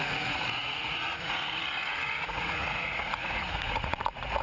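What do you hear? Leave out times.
Motocross bike engines, heard from on board one bike.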